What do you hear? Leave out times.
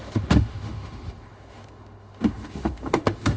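Hollow knocks and clatters of a car's plastic boot trim being handled.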